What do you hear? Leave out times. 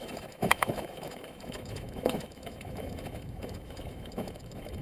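Mountain bike rolling over a rough dirt trail.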